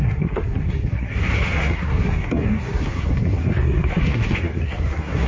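Wind buffeting the microphone with choppy sea water slapping against a kayak hull, as a rough, irregular low rumble.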